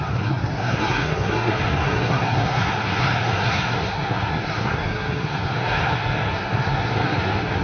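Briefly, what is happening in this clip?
Airbus A320-214 jet airliner's engines during landing and rollout.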